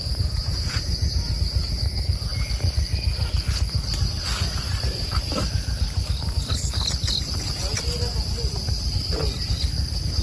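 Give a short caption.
A steady, high-pitched insect chorus drones throughout, with short runs of rapid chirps from another insect a few times, over a low rumble and scattered faint rustles and ticks.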